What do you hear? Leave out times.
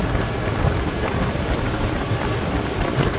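Twin outboard motors driving a boat at speed: a steady engine drone mixed with the rush of wind and water from the wake.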